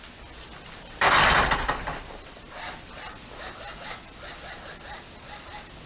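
A commercial double door swinging shut on its closers with a single bang about a second in, dying away over about a second, followed by faint light knocks.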